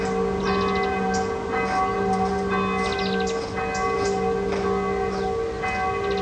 Soundscapes > Other
AMB-Morning,Birds,ChurchBell-2025-08-02 07.31.28
Morning ambience with Church bell recorded in Ruille Sur Loir, France. Recorded on iPhone 14 pro internal microphone.